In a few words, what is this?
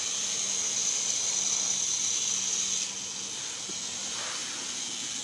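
toy motor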